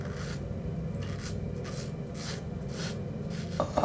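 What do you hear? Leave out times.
Double-edge safety razor with a fresh Derby blade scraping through lathered stubble on the cheek and neck in a run of short strokes.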